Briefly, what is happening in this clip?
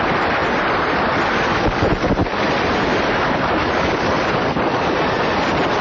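Loud, steady wind rush buffeting the microphone of a car travelling fast, mixed with road noise.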